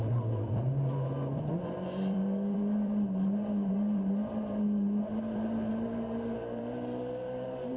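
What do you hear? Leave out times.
Ford Fiesta R2 rally car's four-cylinder engine under hard use, heard from inside the cabin.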